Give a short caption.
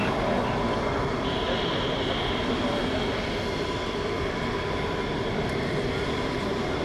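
Panavia Tornado IDS's twin RB199 turbofans in afterburner as the jet climbs away: loud, steady, deep jet noise.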